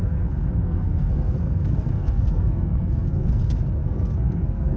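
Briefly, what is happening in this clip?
Car driving along: a steady low rumble of road and engine noise, with a few faint clicks.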